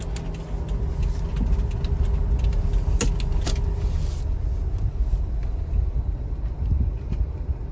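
Low rumble of a car's engine and tyres heard from inside the cabin while driving slowly, with a few sharp clicks, the last about seven and a half seconds in.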